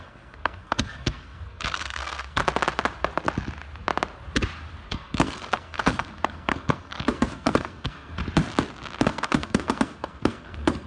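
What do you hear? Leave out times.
Aerial firework display going off overhead.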